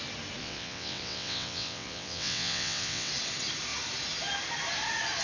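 A rooster crows once, a little over three and a half seconds in, a single rising-then-falling call over a steady hiss of rain.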